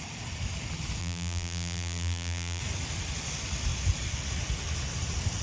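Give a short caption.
Long battery-powered JAKKS Pacific PowerTrains toy freight train, pulled and pushed by several small motorized diesel units, running over plastic track and a plastic bridge: a steady whirring hiss with a low rattling rumble and small ticks.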